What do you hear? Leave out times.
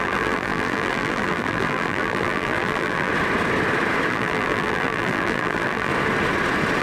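Steady road noise of a car travelling at highway speed: tyres, engine and passing air blended into one even, loud rush.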